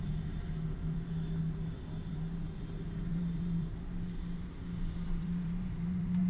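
Engine and running hum of a moving vehicle, heard from inside its cabin: a steady low drone whose pitch rises a little near the end.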